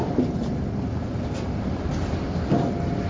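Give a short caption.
Bells 4000 firewood processor running steadily, with split ash firewood knocking and clattering against its steel chute and conveyor many times over.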